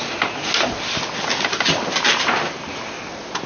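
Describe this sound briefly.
Glue spreader scraping and dabbing white glue across a sheet of brown paper, in scattered short scrapes and light taps, with paper handled on the table.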